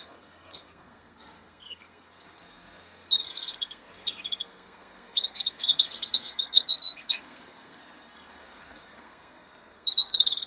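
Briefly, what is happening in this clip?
European robin singing.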